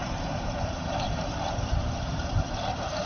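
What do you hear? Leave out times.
Tractor engine running steadily as it pulls a rear-mounted broadcast spreader across the field.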